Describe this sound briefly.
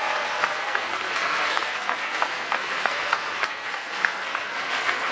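Audience applauding: steady, dense hand clapping from a crowd of people.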